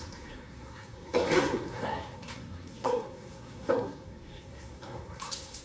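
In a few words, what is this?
carcass skinning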